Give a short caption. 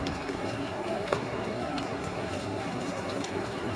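Kitchen knife and scissors working on a rabbitfish on a plastic cutting board, with a handful of short sharp clicks and taps spread through, over a steady background hum.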